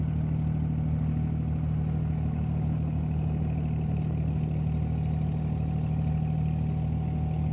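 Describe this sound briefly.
Boat engine running steadily, with water rushing along the hull.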